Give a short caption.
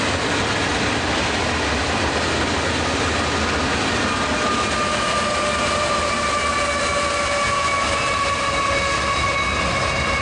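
Freight train passing close by: a steady rolling roar from the cars, with faint squealing tones that slowly fall in pitch.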